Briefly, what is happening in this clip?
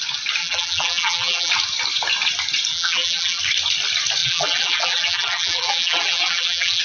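Parboiled potato chunks deep-frying in hot oil in a kadai.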